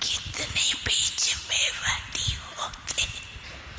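Whispered speech: a run of short, breathy syllables for about three seconds, with no voiced tone under them.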